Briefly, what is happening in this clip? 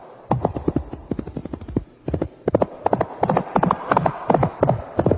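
Ferrets at play.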